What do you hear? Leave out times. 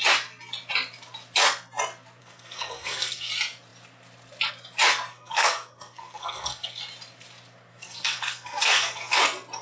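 Topps Chrome trading card packs being torn open and the cards handled by hand.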